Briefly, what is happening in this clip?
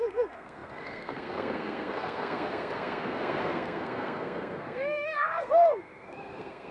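High, drawn-out whoops from a snowboarder.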